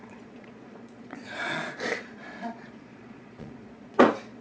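Someone sipping water from a ceramic mug, a soft slurp and swallow, then a brief sharp sound near the end.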